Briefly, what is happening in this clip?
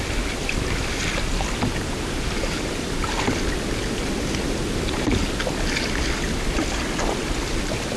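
Kayak paddling.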